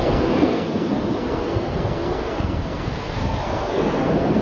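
Surf breaking and washing up onto a sandy beach, a steady rushing noise, with wind buffeting the microphone.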